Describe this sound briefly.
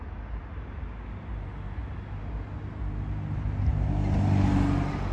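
Wind buffeting the microphone over a steady outdoor rumble.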